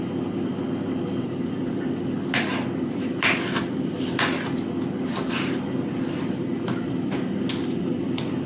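Kitchen knife cutting tomatoes on a plastic cutting board: several sharp taps of the blade hitting the board, irregularly spaced, over a steady low hum.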